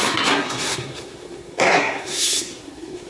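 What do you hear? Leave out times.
Tarot cards being shuffled by hand on a tabletop.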